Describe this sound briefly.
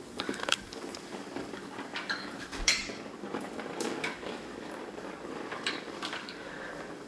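Scattered clinks and knocks of dishes and the dishwasher's wire rack as a just-washed Apple aluminium keyboard is pulled out and handled.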